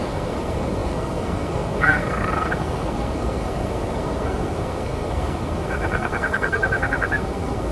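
Nighttime tropical jungle ambience: a steady hiss of wind, with a short two-note animal call about one and a half seconds in. About five and a half seconds in comes a rapid, even trill of about a dozen notes lasting about a second and a half, then a brief chirp.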